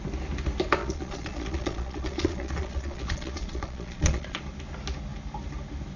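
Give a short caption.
Wire whisk clicking and tapping irregularly against a glass mixing bowl as melted chocolate and butter are whisked into beaten eggs and sugar.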